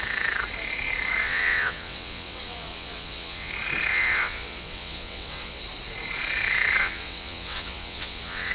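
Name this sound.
frog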